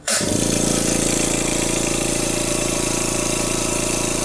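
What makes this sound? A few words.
air compressor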